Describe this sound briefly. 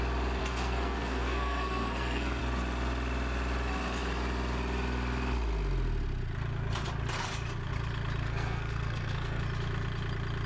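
Kubota L2501 compact tractor's three-cylinder diesel engine running while its front loader works at a large tree stump.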